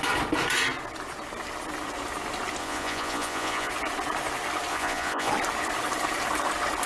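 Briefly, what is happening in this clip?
Pot of lima beans simmering with a bubbling sound.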